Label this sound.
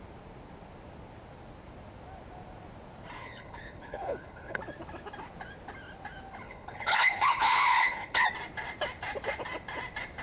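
rooster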